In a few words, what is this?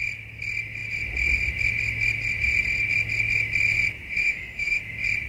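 cricket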